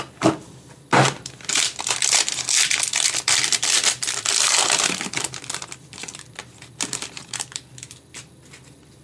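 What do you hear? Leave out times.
Packaging of a Topps Tier One baseball card box being torn open and crinkled: irregular bursts of tearing and crumpling wrapper.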